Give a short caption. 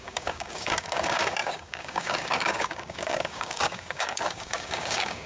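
Shallow stream water sloshing and splashing as a plastic toy tractor is pushed through it by hand, mixed with irregular clicks and scraping as its rubber tyres roll over soil and leaves.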